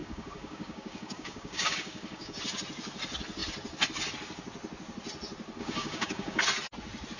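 Dry charred sticks and brush rustling and cracking as they are stepped on, picked up and tossed aside, with a few sharp cracks standing out. Under it runs a steady, fast low hum.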